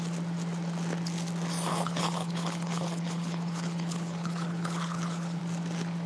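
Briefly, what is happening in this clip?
Close-up mouth sounds of eating instant noodles from a cup: short wet clicks of chewing and lip smacks.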